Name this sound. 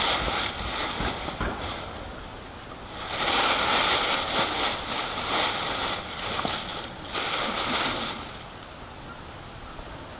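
rustling leaves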